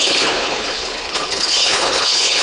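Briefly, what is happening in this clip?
Steady, rough abrasive noise of sanding on the steel body panels of a VW Golf Mk2, keying the surface for paint.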